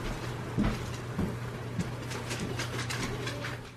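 Footsteps and a few soft knocks and rustles over a steady low hum, with the loudest knock about a second in.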